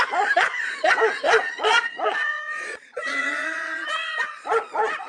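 Rapid, dog-like barking and yapping, about three barks a second, with one longer, drawn-out call about halfway through.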